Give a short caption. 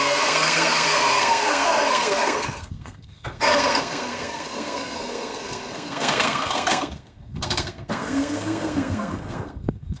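A power saw's electric motor working on hanging beef carcasses.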